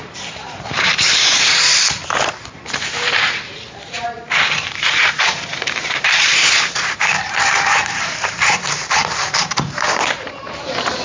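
Scissors cutting through a kraft-paper sewing pattern in several bursts of snipping, with the stiff paper rustling as the sheet is lifted and turned.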